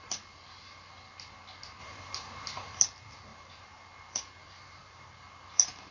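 Computer mouse clicking: four sharp clicks spaced a second or more apart, with a few fainter clicks between, over near silence.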